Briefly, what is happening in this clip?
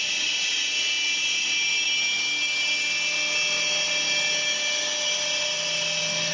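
CNC router spindle running with a steady high whine as its bit cuts through 1/2" plywood, with a lower hum that comes and goes and two brief swells of cutting noise.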